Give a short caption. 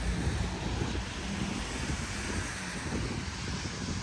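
Wind buffeting the microphone over a steady hiss of rain and traffic on wet streets.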